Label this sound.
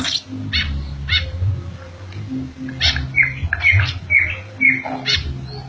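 parrot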